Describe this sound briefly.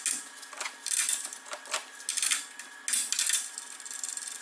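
Metal bolts and washers clinking and clicking against the hub of a ground-adjustable Catto propeller as the hub bolts are fitted and started by hand: a string of sharp, irregular clicks.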